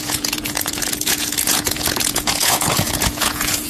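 Foil wrapper of a trading-card pack being torn open and crinkled by hand: a dense, irregular run of sharp crackles.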